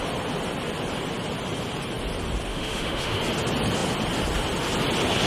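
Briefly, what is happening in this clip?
Ocean surf.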